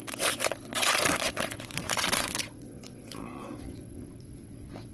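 Foil wrapper of a Topps Chrome trading-card pack crinkling and tearing as it is ripped open, for about the first two and a half seconds. After that only faint handling of the cards.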